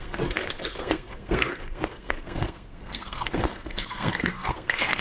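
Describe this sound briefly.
Clear ice cubes being bitten off a joined slab and crunched between the teeth, close to the microphone.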